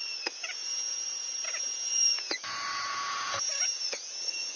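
Small power drill running at high speed, boring holes in a carbon fiber battery tray, with a high-pitched whine. The whine drops in pitch and dies away about five times as the motor slows, then comes back up. About halfway through there is a harsher, noisier stretch of about a second.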